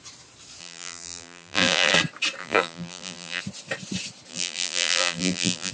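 About one and a half seconds in, the plastic funnel and bottle are pulled from the motorcycle's fuel filler with a loud rustle. This is followed by irregular rubbing, scraping and small clicks as a cloth wipes the metal fuel tank.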